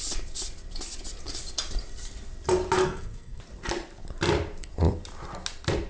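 A camping gas burner is unscrewed from its gas canister and handled, making light metallic clicking and scraping. From about two and a half seconds in come several sharper metal clanks with a short ring, as the burner is set down and the canister handled.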